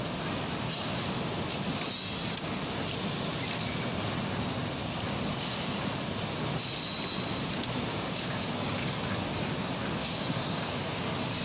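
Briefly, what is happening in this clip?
Automatic sealing machine for cylindrical canisters running: a loud, steady mechanical rattle of rollers and drive.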